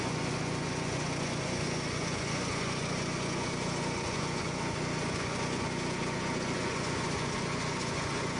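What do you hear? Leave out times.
Red SK-15M indigo leaf-sorting machine running steadily, its motor giving a continuous low drone as the leaves pass through.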